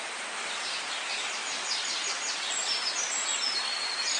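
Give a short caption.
Shallow rocky stream running over stones, a steady rush of water, with small birds singing short high trills now and then.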